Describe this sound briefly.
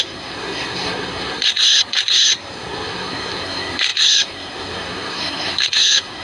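DJI M300 RTK remote controller sounding its alert.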